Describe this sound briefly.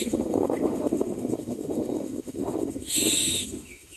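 Common myna nestlings begging at the nest.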